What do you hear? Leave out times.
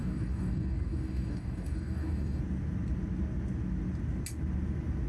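Steady low rumble inside the cabin of a Boeing 787-9 airliner taxiing after landing, with a faint steady hum and a couple of small clicks.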